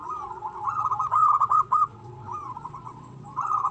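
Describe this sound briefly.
Zebra dove (perkutut) of the local Indonesian strain cooing.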